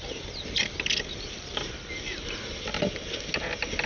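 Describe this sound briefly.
Bullocks' hooves and a wooden plough crunching through dry rice stubble and soil clods, heard as scattered soft knocks and rustles.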